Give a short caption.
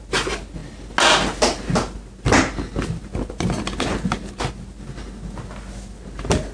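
Hands moving a laptop, a bare hard drive and an external drive enclosure about on a desk, and lifting the laptop's lid open: scattered knocks, scrapes and clicks.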